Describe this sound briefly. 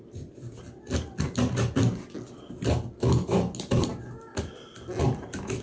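Small branch-saw blade of a Bell & Howell Tac Tool multi-tool sawing a dry branch by hand.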